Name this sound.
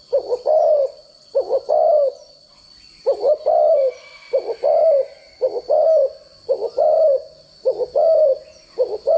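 dove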